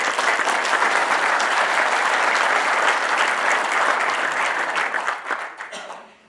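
Large audience applauding, a dense steady clatter of many hands clapping that dies away near the end.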